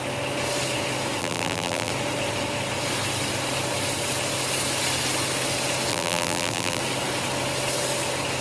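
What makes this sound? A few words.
fire engine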